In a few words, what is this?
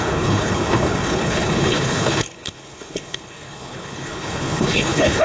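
vehicle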